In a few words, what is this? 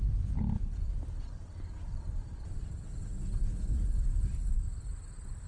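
wind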